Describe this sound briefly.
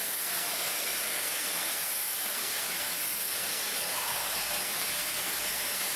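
Automatic round-bottle labeling machine running with its conveyor: a steady mechanical hiss.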